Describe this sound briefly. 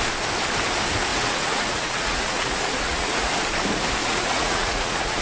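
Two-tiered fountain with many water jets splashing steadily into its basin, a constant rushing wash of falling water.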